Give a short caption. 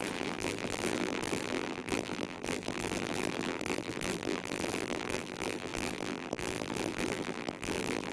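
Thunder King 100-shot firework cake firing, a dense, unbroken run of bangs and crackling with no pause.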